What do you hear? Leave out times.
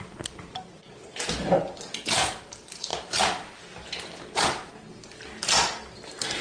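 Clear fishbowl slime, packed with beads and gems, being pressed and kneaded by hand: irregular wet crunching and crackling in quick clusters, with short pauses between presses.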